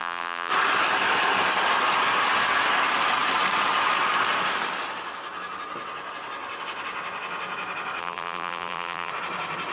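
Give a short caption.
MTH HO-scale Clinchfield Challenger model train running on the layout track.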